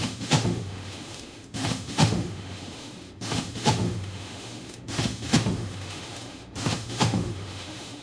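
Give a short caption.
Hookah aluminium foil rewinding machine running in repeated cycles.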